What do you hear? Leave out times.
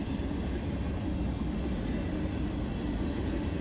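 Freight cars of a Union Pacific mixed freight train rolling past steadily, their steel wheels running on the rails with a continuous low rumble.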